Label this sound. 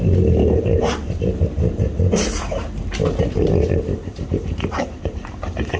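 dog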